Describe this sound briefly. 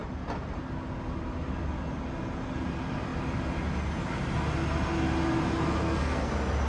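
Road traffic: motor vehicles passing on a city street.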